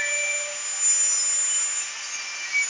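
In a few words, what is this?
angle grinder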